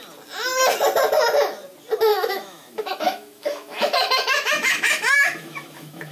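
A toddler belly-laughing in two long fits of quick, pulsing laughs, each lasting about a second or more. The second fit ends on a rising, higher-pitched note.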